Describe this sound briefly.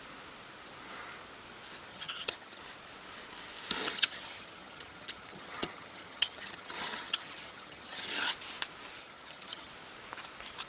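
Craft knife blade cutting along a curve in thin wood sheet: faint, irregular scratchy strokes and small clicks.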